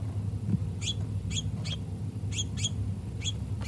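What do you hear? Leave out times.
Small songbird chirping.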